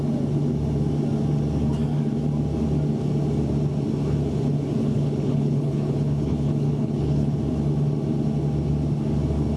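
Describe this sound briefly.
Inside the cabin of a Bombardier Dash-8 Q400 landing: the steady drone of its twin Pratt & Whitney PW150A turboprops and six-bladed propellers.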